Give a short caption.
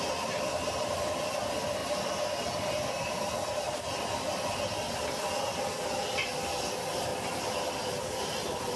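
High-output gas wok burner running at full flame, a steady rush, with food sizzling and bubbling in the wok.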